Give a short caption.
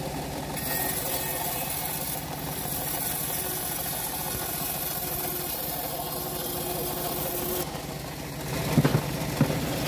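Homemade bandsaw sawmill running steadily as its blade rips teak and acacia boards lengthwise, with the hiss of the cut rising and falling.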